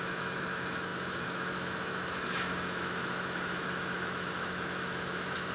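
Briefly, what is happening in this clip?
C57 1 steam locomotive standing in steam, giving off a steady mechanical hum and hiss, broken by a few short sharp clicks.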